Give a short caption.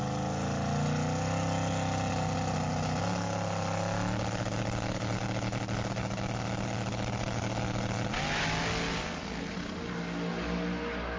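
A turbocharged Chevy Camaro Pro Mod drag car's engine idles loudly and steadily.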